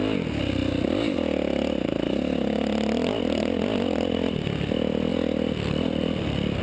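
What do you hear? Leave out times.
Dirt bike engine under race riding, heard close from the rider's helmet camera, its revs rising and falling many times as the throttle is worked over rough ground.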